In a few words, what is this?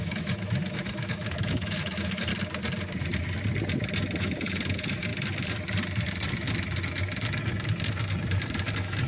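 boat engine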